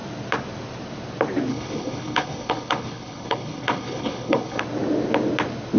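Key presses on the Raptor ultrasonic thickness gauge's front-panel keypad: a run of sharp, irregular clicks, about one or two a second, as the velocity is stepped to bring the half-inch step reading to 0.500.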